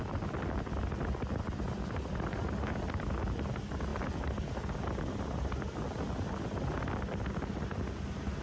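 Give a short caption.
Wind buffeting the microphone, with a steady low engine drone underneath.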